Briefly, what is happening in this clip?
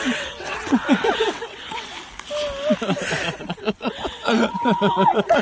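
Wordless emotional voices from a couple in a tight embrace: muffled crying and giggling with wavering, whimpering tones.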